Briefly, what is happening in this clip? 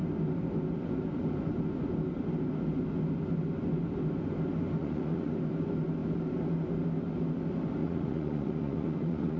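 Matterhorn Gotthard Bahn rack-railway train running down the cogwheel section, a loud steady hum with several held tones from the drive and rack.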